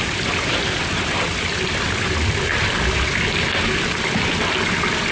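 A steady, even rushing noise like running water, with a few soft clicks about two and a half and three and a half seconds in.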